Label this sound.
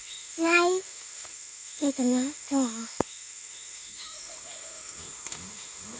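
child voice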